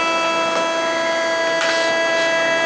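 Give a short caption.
The Mitsubishi thyristor armature chopper of a Tokyo Metro 8000 series train, heard from directly above the unit: a steady whine of several fixed tones over the running noise of the car as it slows.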